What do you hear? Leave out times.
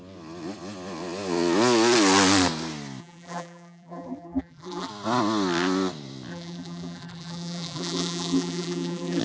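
Yamaha YZ250F four-stroke single-cylinder motocross bikes revving hard through the gears as they ride past, the engine pitch climbing and dropping over and over across several passes.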